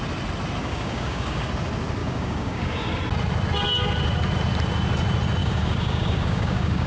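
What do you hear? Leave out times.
Outdoor street background with traffic noise.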